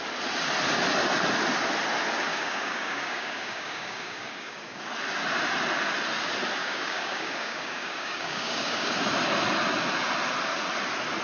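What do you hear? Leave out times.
Sea waves washing ashore over rocks and sand.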